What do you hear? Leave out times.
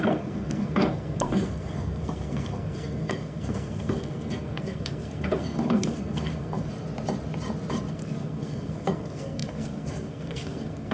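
Wooden spatula stirring and scraping fenugreek and cumin seeds as they roast in a non-stick frying pan, with irregular light knocks of the spatula against the pan.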